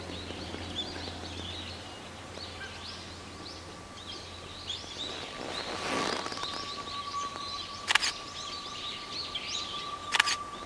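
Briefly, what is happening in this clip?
Small birds chirping and twittering over a low distant rumble.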